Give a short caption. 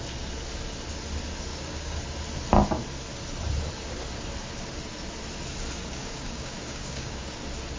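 Meat sizzling on a hot grill plate, a steady frying hiss, with a few dull knocks of chopsticks and bowl.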